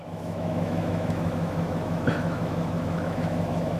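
Vehicle engine idling steadily, fading in at the start.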